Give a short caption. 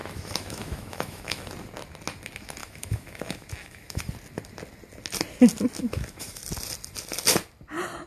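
Wrapping paper crinkling and tearing in irregular bursts as a Shih Tzu puppy chews and pulls at a wrapped present.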